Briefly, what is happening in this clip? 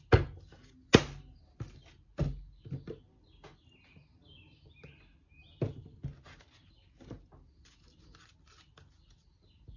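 Tarot cards being handled and shuffled: scattered taps and clicks.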